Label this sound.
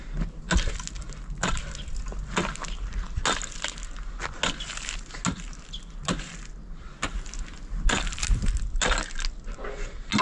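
digging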